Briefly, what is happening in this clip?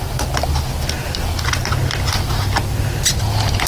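Light clicks and taps of a 14 mm wrench working the plastic fuel filter housing on an outboard motor, scattered through.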